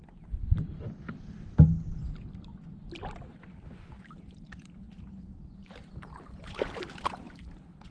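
Scattered knocks and thumps of handling in a small fishing boat, the loudest about one and a half seconds in, then a short splash of water around six and a half seconds in, over a faint steady hum.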